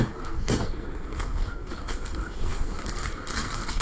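Wrapper of a Panini Contenders football card pack crinkling and tearing as it is ripped open by hand, with sharp crackles near the start and again near the end.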